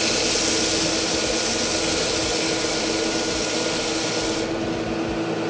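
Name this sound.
belt sander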